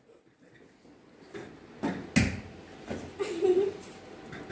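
A ball bouncing on a tiled floor: a few sharp thuds, the loudest about two and a half seconds in.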